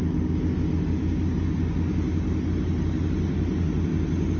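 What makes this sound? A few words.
truck engine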